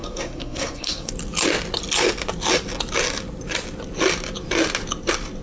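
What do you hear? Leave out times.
Close-miked chewing of crunchy food: irregular crisp crunches and bites, clustered in places and spaced out in others.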